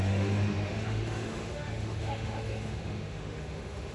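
A motor vehicle's engine running close by, a steady low hum, with people's voices faintly in the background.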